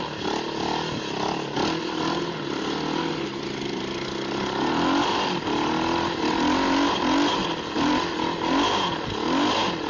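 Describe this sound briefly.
Quad bike engine running under load, revving up and down as it is ridden.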